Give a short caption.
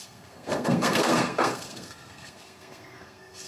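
The old radiator of a 1957 Chevrolet scraping and rattling against its mounts in three short bursts as it is worked loose by hand for removal.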